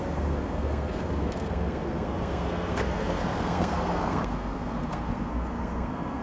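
Steady road traffic noise with a low rumble of cars, and a few faint clicks around the middle.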